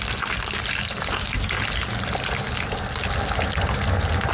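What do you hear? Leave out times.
Food frying in oil in a pan on a portable gas camping stove, a steady sizzle with many scattered crackles.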